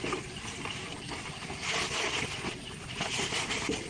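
Wet mesh fish-trap net being handled and shaken out over a plastic bucket: uneven rustling and patters as the net and the last of the catch move, with a sharp knock near the end.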